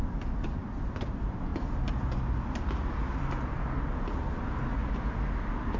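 City street traffic noise, a steady rumble of passing cars, with scattered light clicks through it. The sound cuts out abruptly for a moment near the end.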